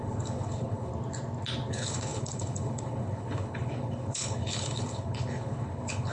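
Crispy fried chicken wing batter crunching as it is bitten and chewed close to the microphone, with scattered small crackles and two sharper crunches, the louder one about four seconds in.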